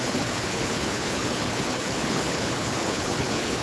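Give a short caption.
A shallow rocky stream rushing steadily over and around boulders, a constant noise of flowing water.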